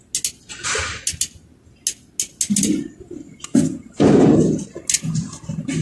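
Scattered sharp clicks and short scrapes of a pliers-type hand tool and gloved hands working thin control wires, with soft handling thuds in between.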